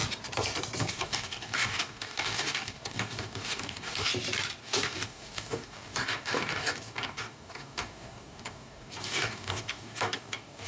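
Cardstock and paper being handled on a cutting mat: irregular light rustling, sliding and tapping as flaps are lined up and pressed down, with a quieter spell about two-thirds of the way through.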